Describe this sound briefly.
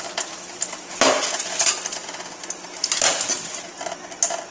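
Hyacinth macaw bathing under a running kitchen faucet in a stainless steel sink: a steady trickle of water with irregular splashes and sharp clicks throughout.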